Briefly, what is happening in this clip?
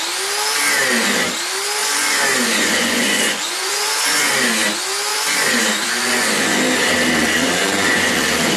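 Corded electric angle grinder with an abrasive disc sanding a rough wooden plank.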